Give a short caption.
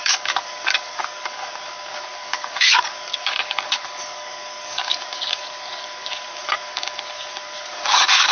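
Pine blocks and a plywood board being handled, slid and scraped against each other and the tabletop, in short irregular bursts of scraping with small knocks and clicks.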